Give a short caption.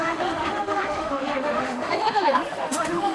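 Many people talking at once, a steady babble of overlapping voices with no one voice standing out.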